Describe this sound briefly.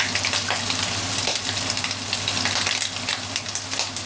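Sliced onion and bacon sizzling and crackling in a hot nonstick frying pan, with many sharp pops through a steady hiss.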